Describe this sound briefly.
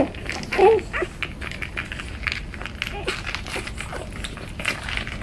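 Newborn golden retriever puppies suckling at their mother: faint, rapid wet clicking and smacking.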